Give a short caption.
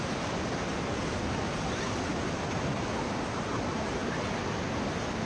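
Loud, steady rush of whitewater rapids churning around an inflatable raft.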